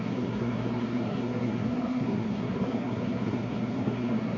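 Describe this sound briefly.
Microwave oven running with a steady electrical hum, broken by a few brief ticks.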